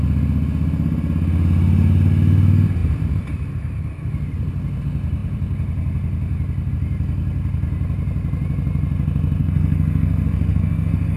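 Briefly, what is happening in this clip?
Harley-Davidson Fat Boy's V-twin engine riding through traffic.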